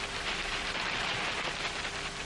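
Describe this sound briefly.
Rain pattering as a dense hiss of fine drops.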